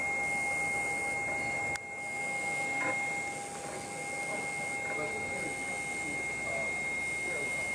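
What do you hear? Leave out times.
Selective soldering machine running through its flux-spraying stage: a steady high-pitched whine over a lower steady tone and machine noise.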